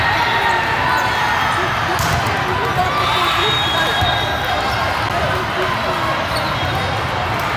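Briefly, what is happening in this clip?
Volleyball being played in a large, echoing tournament hall: a steady din of many voices from spectators and players, with the sharp smacks of the ball being served, passed and spiked during a rally. Short high-pitched tones come and go over the din.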